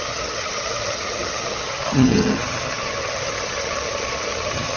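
Chicken and masala frying in hot oil in a pot: a steady sizzle.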